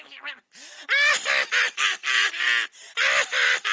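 Cackling, chattering creature voice given to the Leprocaun: loud, rapidly warbling calls in several bursts, one rising in pitch about a second in and another burst near the end.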